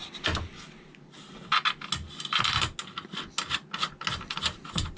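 Irregular light clicks and taps of a small metal bolt and nut being fitted by hand into the plastic handle of a Kreg straight edge guide's aluminium rail, thickest about two to three seconds in.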